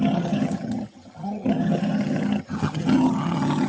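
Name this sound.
lion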